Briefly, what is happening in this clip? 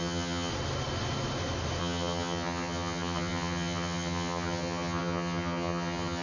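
Steady rush of jet engine and airflow noise from a Su-30SM fighter in flight, picked up by a camera on board the aircraft, with a faint steady high whine over it.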